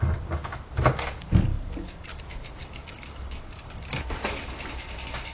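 A few footsteps on paving, then a mountain bike's rear freewheel hub ticking rapidly and evenly as the bike is wheeled along.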